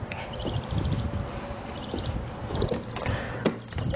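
Footsteps and handling with a low rumble of wind on the microphone, two short runs of rapid high chirping, then a glass patio door being opened and shut with a sharp clack near the end.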